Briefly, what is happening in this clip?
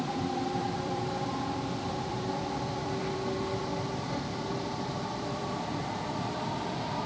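Kolkata East-West Metro train running on elevated track, heard inside the car: a steady rumble of wheels on rail with an electric motor whine that slowly rises in pitch.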